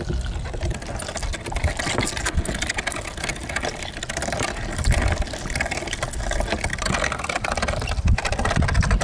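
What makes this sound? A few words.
meat grinder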